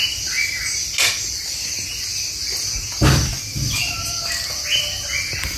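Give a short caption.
Birds chirping in short repeated calls.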